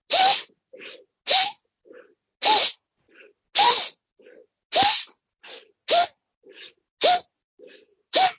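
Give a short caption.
A person's rhythmic forceful breathing in a yoga breathing exercise.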